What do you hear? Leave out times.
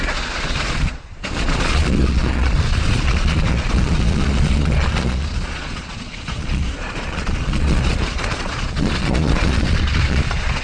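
Mountain bike ridden fast down a wet, muddy, rough trail: a steady rush of wind on the microphone with a deep rumble, tyres working through mud, and sharp knocks and rattles from the bike over rough ground.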